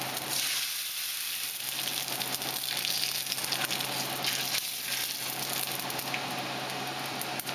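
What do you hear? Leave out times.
Dry mung bean noodles sizzling in hot oil in a frying pan as they puff up, surging several times as fresh handfuls go in and settling back to a steady sizzle between them.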